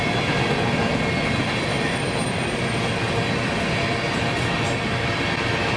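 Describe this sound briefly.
Empty coal cars of a freight train rolling past, a steady noise of steel wheels running on the rails.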